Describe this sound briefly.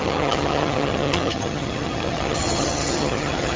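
Compressed-air vacuum glass lifter running: a steady rush of air over a low hum.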